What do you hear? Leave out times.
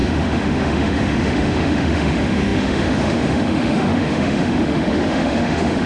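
Freight cars of a Union Pacific manifest train rolling steadily past a grade crossing.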